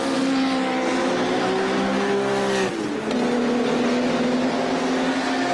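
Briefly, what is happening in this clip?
Porsche 935 K3's twin-turbo flat-six race engine accelerating hard.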